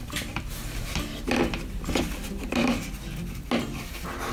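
Hands handling a plastic Play-Doh mold and tub: light plastic clicks and taps, with three sharper clacks about a second apart.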